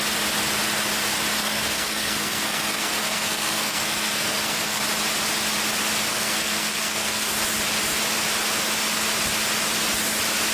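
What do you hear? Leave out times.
Aircraft cabin noise in flight: a steady rush of airflow with a constant engine drone.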